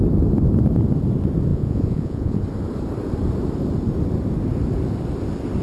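Wind buffeting the microphone in a loud, steady low rumble, over breaking surf.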